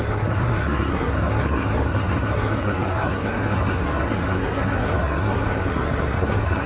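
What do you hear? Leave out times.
Leopard 1 tank's V10 diesel engine running steadily, heard from on top of the turret.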